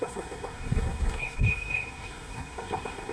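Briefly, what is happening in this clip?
Birds calling.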